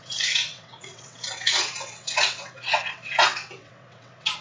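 Foil wrapper of a Panini trading card pack crinkling and tearing as hands open it, in a string of short crinkles, with one sharp crackle near the end.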